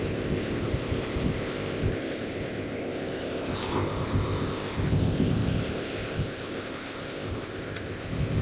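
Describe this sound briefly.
Wind buffeting the microphone in a steady low rumble, with ocean surf washing up the beach behind it.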